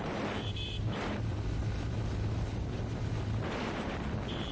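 Motorcycle riding at speed, with wind rushing loudly over the microphone in repeated gusts and a steady engine hum underneath. Two brief high tones sound, about a second in and near the end.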